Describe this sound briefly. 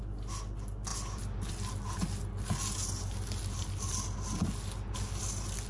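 A spatula stirs and mashes potato salad with mayonnaise in a stainless steel mixing bowl: irregular clicks and short scrapes against the metal, over a steady low hum.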